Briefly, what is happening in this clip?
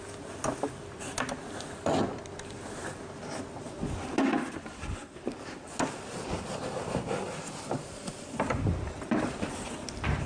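Sawdust being tipped from a plastic bucket into a plywood box, with a dry rustle and several scattered knocks and clunks of handling.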